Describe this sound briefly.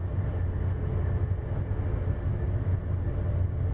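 Amtrak passenger train running, heard from inside the rear car: a steady low rumble of wheels on rail and car body noise.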